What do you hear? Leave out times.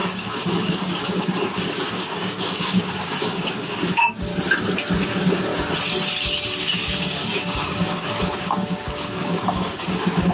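Onion-garlic paste and ground spices sizzling in hot oil in a kadhai, with a plate and spatula clinking and scraping against the pan.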